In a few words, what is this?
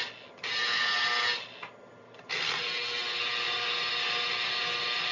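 citrus juicer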